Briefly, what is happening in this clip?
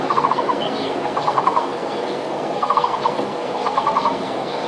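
Taiwan barbet calling.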